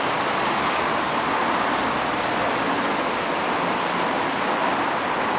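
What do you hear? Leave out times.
Steady hiss of street traffic on a wet road, tyres and engines blended into one even noise, with a double-decker bus drawing near.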